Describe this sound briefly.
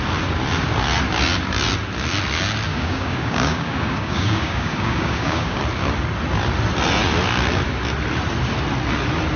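Several 450-class four-stroke motocross bikes racing around an indoor arenacross dirt track, their engines running continuously. A public-address voice runs underneath.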